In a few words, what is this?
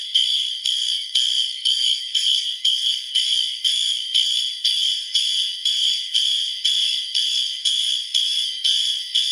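fire alarm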